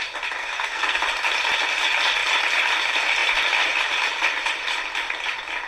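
A steady, dense crackling and rattling noise, with no tune or voice in it.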